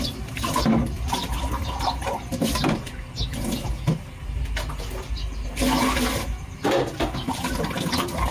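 Water splashing and sloshing on a sink counter as it is scrubbed and rinsed by hand, with several sharp knocks of things set down on the counter.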